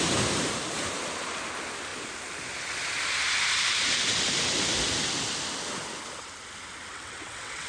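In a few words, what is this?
ocean waves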